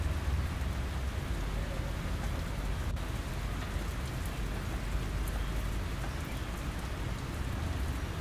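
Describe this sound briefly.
Steady heavy rain pattering on surfaces.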